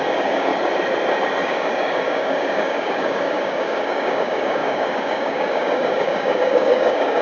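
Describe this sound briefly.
Passenger train running past on the rails, its coaches rolling by in a continuous rumble with a few steady high tones from the wheels.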